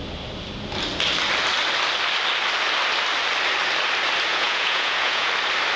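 Audience applause breaking out about half a second in and continuing steadily after a choir has finished singing.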